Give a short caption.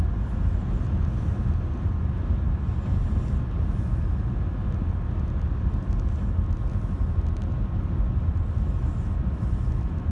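Steady low rumble of a car driving, heard from inside the cabin: tyre and engine noise on the road, with no change in pace.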